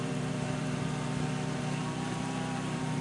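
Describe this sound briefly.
An engine running steadily near idle.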